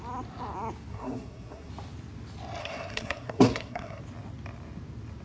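Three-week-old West Highland White Terrier puppies making small wavering whimpers and squeaks, a few short calls. One sharp knock comes about three and a half seconds in.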